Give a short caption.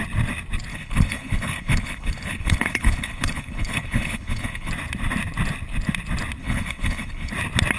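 Footfalls on a dirt trail in a quick, steady rhythm, heard as dull thuds through a chest-mounted GoPro Hero 2 that jolts with each step.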